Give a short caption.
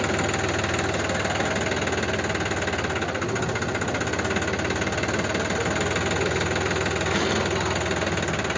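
New Holland 3630 Super Plus tractor's three-cylinder diesel engine running steadily, heard from the driver's seat.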